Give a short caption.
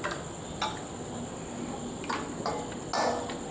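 About eight light clicks and knocks of a utensil against a bowl as chicken batter is stirred.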